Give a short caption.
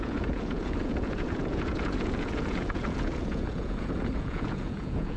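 A mountain bike riding down a dry dirt trail: steady wind rushing on the microphone over the tyres rolling on packed dirt.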